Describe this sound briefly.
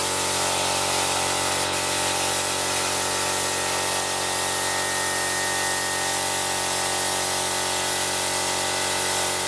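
Air compressor running steadily, with the hiss of a spray gun spraying white paint.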